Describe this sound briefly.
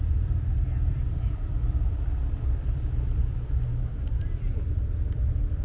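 Steady low rumble of an outdoor waterfront.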